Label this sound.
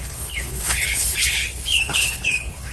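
animal call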